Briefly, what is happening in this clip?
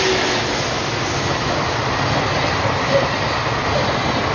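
EF81 electric locomotive and its train of blue sleeper coaches passing at speed.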